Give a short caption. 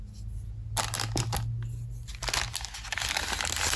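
Paper soap wrappers being torn open and crinkled by hand, in bursts of rustling and tearing with short pauses between.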